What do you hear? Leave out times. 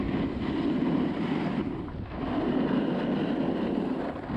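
Edges scraping and hissing over packed, groomed snow on a steady run downhill, with wind buffeting the microphone.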